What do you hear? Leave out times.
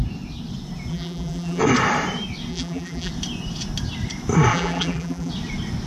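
Birds chirping faintly, with three brief bumps and rustles from hands working around the compressor.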